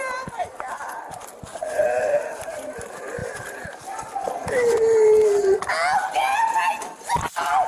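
A woman wailing and crying out in long, drawn-out wordless cries of distress, one held for about a second and slowly falling in pitch. Near the end there is a single sharp knock.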